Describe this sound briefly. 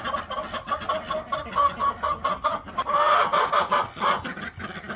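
Chickens clucking and cackling in a fast, continuous run, loud for most of the stretch.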